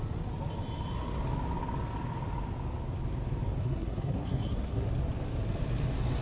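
Street traffic noise: motor vehicles running and passing in a steady, continuous din.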